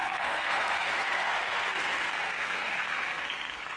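Large audience clapping and applauding, loudest in the first couple of seconds and slowly dying away toward the end.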